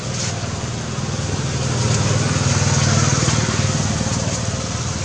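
Street traffic: a motor vehicle's engine runs past, growing louder toward the middle and then fading.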